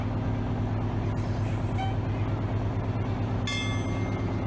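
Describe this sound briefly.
Fire engine's motor running low and steady as the truck creeps past close by.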